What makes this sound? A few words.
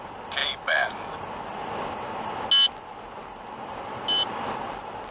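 radar detector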